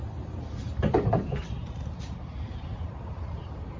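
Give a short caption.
2005 Jaguar S-Type R hood being opened.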